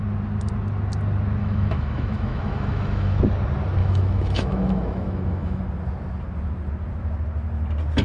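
An engine running with a steady low hum that slowly grows louder, and a couple of sharp clicks over it.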